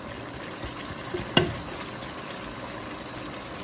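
Sage sausage and chopped fennel sautéing in butter in a pot, a steady soft sizzle, with one light knock about one and a half seconds in.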